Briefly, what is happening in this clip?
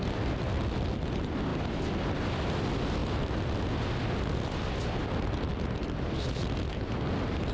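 Loud, steady wind noise from airflow rushing over the microphone of a paraglider in flight.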